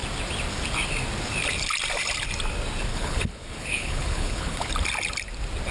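River water splashing and sloshing right at a waterproof camera sitting in the surface, as a barbel is released by hand beside it, with two spells of splashing and a sharp knock on the camera in between.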